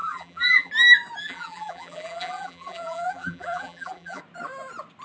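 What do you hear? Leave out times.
A litter of three-week-old puppies squealing and whimpering: many short, high-pitched cries overlapping.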